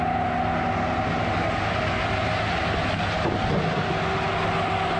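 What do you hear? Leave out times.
An engine running steadily at a constant speed.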